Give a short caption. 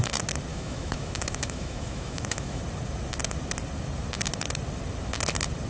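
Makeup brush scraping and swishing over skin in short irregular strokes while dark makeup is filled in around the eye.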